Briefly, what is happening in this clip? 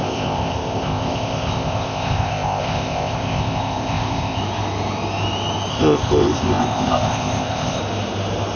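Two front-loading washing machines spinning side by side: a Miele W5748 holds its final spin at 1200 rpm with a steady hum, while a Whirlpool AWM 1400 makes a short spin burst of about 500 rpm.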